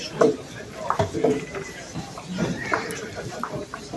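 Echoing ambience of a busy indoor short mat bowls hall: distant overlapping chatter from players on other rinks, with scattered sharp clacks of bowls knocking together on the neighbouring mats.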